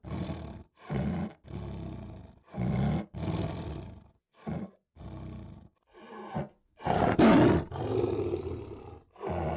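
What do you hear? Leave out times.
Big cats roaring in a rapid string of short bursts cut apart by brief silences.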